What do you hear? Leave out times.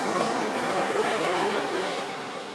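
Small waves breaking and washing up a sandy beach.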